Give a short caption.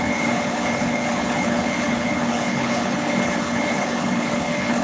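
Electric stand mixer running steadily on high speed, its whisk beating egg yolks as hot sugar syrup is poured in.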